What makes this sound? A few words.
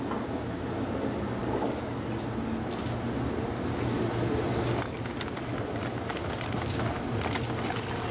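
train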